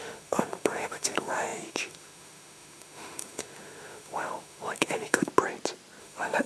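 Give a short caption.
Whispered speech: a man reading aloud in a close whisper, with hissy consonants and short pauses between phrases.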